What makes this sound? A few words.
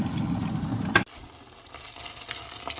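electric kettle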